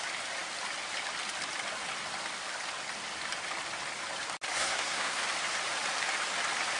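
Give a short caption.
Steady rainfall, an even hiss of many drops.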